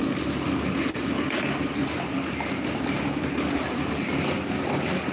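Electric fan running: a steady rush of moving air, with a few faint clicks.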